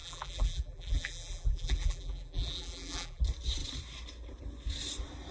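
A sheet of printer paper rustling and sliding on a tabletop as hands fold it and press the crease flat, with a few dull knocks of handling against the table.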